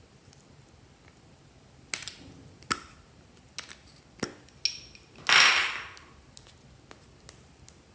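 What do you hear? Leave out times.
Lipstick tubes being handled close up: sharp clicks of the metal cases and caps, and scissors snipping off pieces of lipstick.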